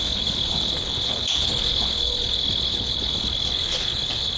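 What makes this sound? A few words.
grill igniter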